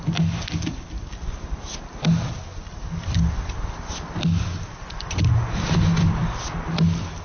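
Gränsfors Bruk axe chopping into a log: four sharp strikes about two seconds apart.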